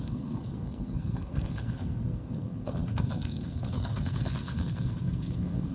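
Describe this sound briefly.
A mallard drake dabbling grain from a feed bowl: faint, irregular clicks and rustles of its bill in the feed, over a low steady rumble.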